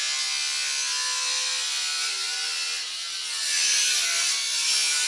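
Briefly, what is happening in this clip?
Cordless angle grinder with a cut-off disc cutting through a sheet-steel rust repair panel.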